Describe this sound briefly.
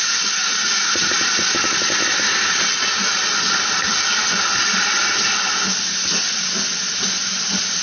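Steady hiss of steam escaping from the GWR Manor-class 4-6-0 steam locomotive Foxcote Manor as it coasts slowly, with no exhaust beats. The tone of the hiss shifts a few times.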